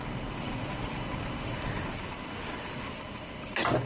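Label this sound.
robot servo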